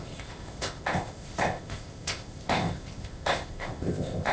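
Food being stirred in a pan: a utensil scraping and stirring in short strokes, about two a second.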